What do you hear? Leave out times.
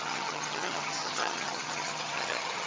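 Aquarium filters and pumps running: a steady trickle of water with a low electrical hum.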